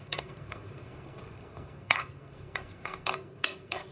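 A ladle stirring drumstick pieces in a clay pot, clacking against the pot's sides several times at uneven intervals.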